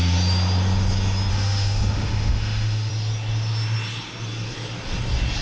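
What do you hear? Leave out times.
An AH-64D Apache's General Electric T700-GE-701C turboshaft engine starting up, with a high turbine whine rising in pitch as it spools up and the main rotor beginning to turn.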